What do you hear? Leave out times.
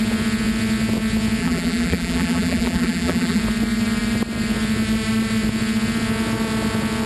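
Traxxas Aton quadcopter's motors and propellers humming steadily at one pitch while it hovers, heard from its own onboard camera.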